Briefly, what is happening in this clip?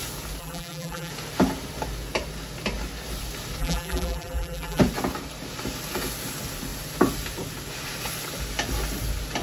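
Chorizo, onions, garlic, potatoes and kale sizzling in the Instant Pot's pot on sauté, stirred with a spoon that knocks and scrapes against the pot now and then.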